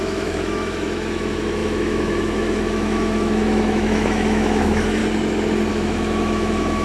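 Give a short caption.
A steady electrical hum.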